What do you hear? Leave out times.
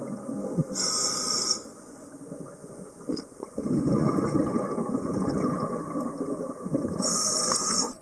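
Scuba diver breathing underwater through a regulator. Each breath is a short hiss on the inhale.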